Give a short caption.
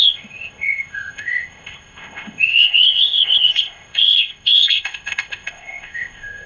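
White-rumped shama (murai batu) singing: loud, varied whistled phrases that swoop up and down.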